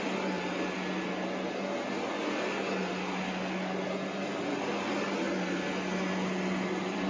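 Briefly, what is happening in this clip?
Royal commercial upright vacuum with a cloth bag running over carpet: a steady whir of motor and brush roll.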